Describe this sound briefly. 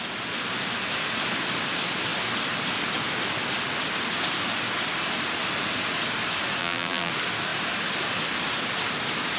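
Steady hissing forest ambience.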